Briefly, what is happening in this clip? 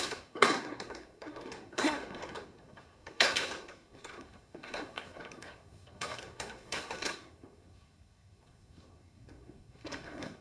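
Irregular clicking and knocking as a carbon fishing rod is handled while it is being weighed.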